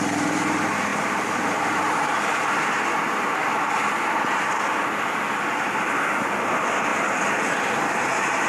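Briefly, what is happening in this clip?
Steady outdoor background noise.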